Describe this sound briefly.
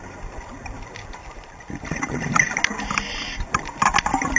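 Scuba diver breathing through a regulator underwater.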